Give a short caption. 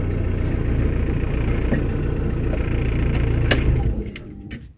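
A motor vehicle's engine running close by, steady and low-pitched.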